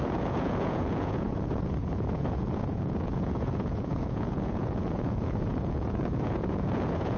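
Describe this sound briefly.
Skydiving freefall wind rushing over the camera's microphone: a loud, steady roar of noise, heaviest in the lows, swelling slightly a few times.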